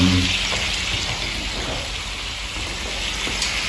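Smoked streaky bacon sizzling steadily in a frying pan in a rum syrup reduced at high heat, its fat crisping up. There is a brief low hum at the very start.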